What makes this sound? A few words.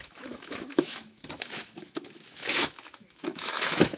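wrapping paper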